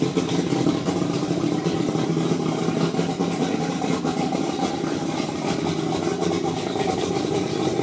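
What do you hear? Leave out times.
Suzuki 150 V6 two-stroke outboard motor running at idle on its trailer, just after being cranked.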